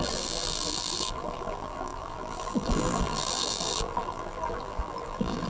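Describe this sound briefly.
Scuba diver breathing through a regulator underwater.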